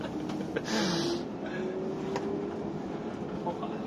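Cab interior of the Hyliion ERX electric truck driving on battery power: steady road and drivetrain noise with a faint electric motor whine, and a short hiss about half a second in.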